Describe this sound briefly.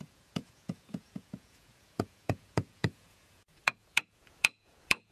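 Bamboo poles being knocked into place with a hand-held piece of wood.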